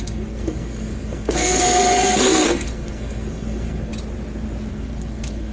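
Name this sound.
power screwdriver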